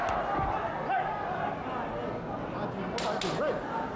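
Boxing arena crowd shouting and calling out, with two sharp smacks in quick succession about three seconds in, plus a lighter click near the start.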